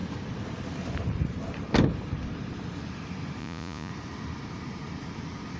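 One solid thump about one and a half seconds in: the Toyota 4Runner's rear liftgate being shut. A steady low rumble runs underneath.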